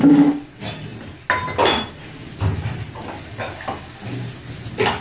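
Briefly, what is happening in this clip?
Steel utensils clanking and scraping in a steel kadhai as washed rice is tipped from a steel plate into hot tempering and stirred with a metal spatula, over a faint sizzle of frying. A few separate clanks.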